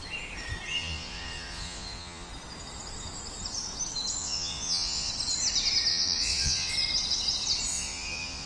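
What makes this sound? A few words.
songbird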